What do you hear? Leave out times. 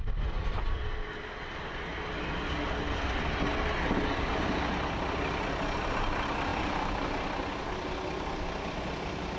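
Kanto Railway diesel railcar moving slowly past at close range and on along the track: its diesel engine running and its wheels rolling over the rails.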